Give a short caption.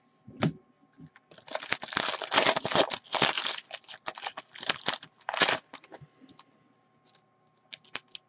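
Trading cards being flipped and slid against one another in the hands, in four rustling bursts with a few sharp clicks between them.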